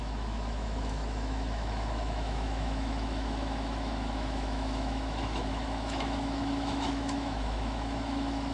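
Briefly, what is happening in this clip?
Caterpillar excavator's diesel engine running steadily under load, with a humming tone over its low drone.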